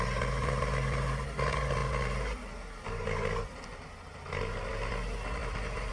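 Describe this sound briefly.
Diesel engine of heavy earthmoving machinery working under load, revving up and easing off several times with its pitch rising and falling.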